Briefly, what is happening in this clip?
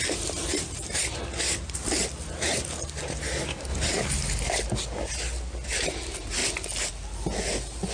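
Irregular scraping, rustling and clicking as a plastic strip-drain grate is set back into its channel and pressed into place.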